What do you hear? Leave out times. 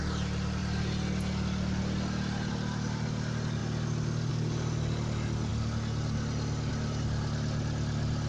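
Car engine idling steadily, heard from the open engine bay.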